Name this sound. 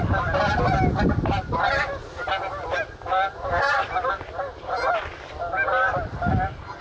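goose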